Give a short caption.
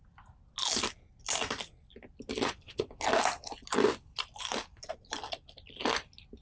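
Close-miked crunching of battered deep-fried anchovies being bitten and chewed: a dense run of crisp crackles.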